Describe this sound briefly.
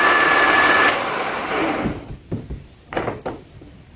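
Metal lathe running with a steady whine while the tool turns a bolt held in the chuck.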